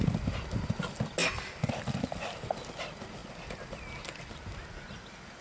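German sport horse cantering on sand arena footing, its hoofbeats thudding heaviest just after landing from a jump and fading as it moves away. A sharp click sounds about one and a half seconds in.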